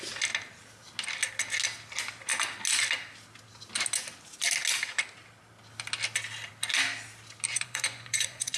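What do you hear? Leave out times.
Ratchet wrench clicking in quick runs of strokes with short pauses between them, as a bolt is tightened down.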